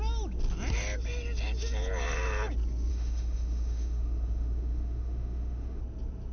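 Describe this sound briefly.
Car engine and road rumble heard from inside the cabin, a steady low drone while the car is being driven.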